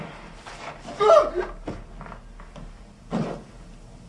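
A wounded man on the floor groaning in pain from a fresh shotgun wound: two short groans, about a second in and again past three seconds, with a few faint knocks between.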